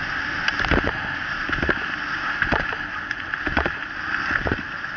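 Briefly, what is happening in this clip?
Dog scooter rolling fast along a paved track, a steady rushing hiss of tyre and wind noise.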